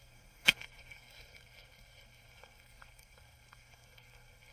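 A single sharp click a little under a second in, from a baitcasting reel being thumbed into free spool for a cast, followed by faint small ticks over quiet background.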